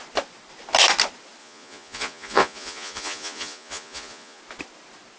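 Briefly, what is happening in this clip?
Handling noise of multimeter test probes and their leads.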